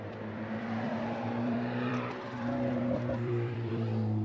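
Fire engine's diesel engine running with a steady low hum, a little louder from about a second in. There is a single short knock about three seconds in.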